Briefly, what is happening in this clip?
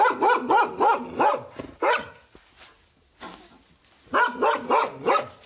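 A dog barking at something outside the window, in quick volleys of several barks with short pauses between: alert barking at the window.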